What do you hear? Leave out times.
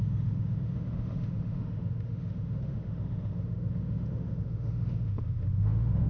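Four-wheel-drive vehicle's engine running while driving, a low rumble whose revs rise and fall several times, with a few light knocks.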